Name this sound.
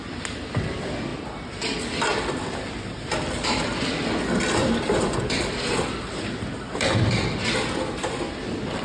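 cooking utensils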